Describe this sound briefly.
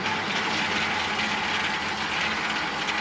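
Old tractor engine running steadily as the power unit for a shop-built circular sawmill, with no log in the cut.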